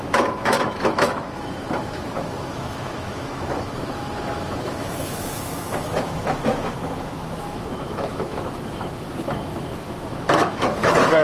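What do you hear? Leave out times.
Tipper lorry's diesel engine running at low speed, heard from inside the cab.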